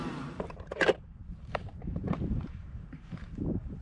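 Footsteps on dry grass and hay: soft, irregular crunches, with a low rumble of wind on the microphone. A sharp click about a second in.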